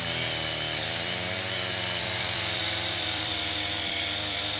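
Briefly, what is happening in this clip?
Small engines of two foldable walk-behind cultivators running under load as their rotary tines churn soil.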